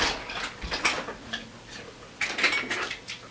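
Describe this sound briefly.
Irregular clicks, taps and rustles of small objects being picked up and handled on a cluttered desk, in two bursts.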